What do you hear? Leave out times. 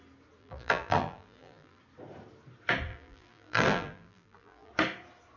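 Small plywood door pushed shut against its wooden frame again and again, knocking and clacking as the spring-loaded metal latch catches. Six sharp knocks, two of them close together.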